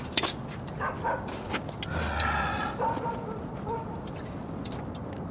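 A dog's drawn-out cry, about a second long, starting about two seconds in, over scattered light clicks.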